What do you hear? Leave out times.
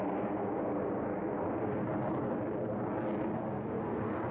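Mitsubishi F-2 fighter's turbofan jet engine roaring loud and steady as the jet manoeuvres, with a droning layered tone.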